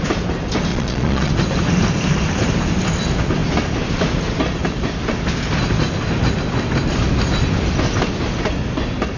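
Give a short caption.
Empty covered hopper cars of a freight grain train rolling steadily past, their steel wheels running on the rails with a continuous stream of clicking.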